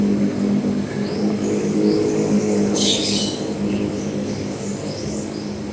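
Small birds chirping faintly in short, high, rising notes, in two little runs, over a steady low hum, with a brief hiss-like rustle about halfway through.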